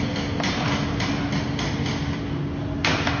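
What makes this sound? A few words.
kitchen knocking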